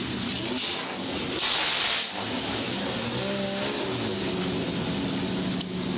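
Classic race car engines running at low speed in the paddock, their pitch rising and falling as the throttle is blipped. A short rushing noise comes about one and a half seconds in.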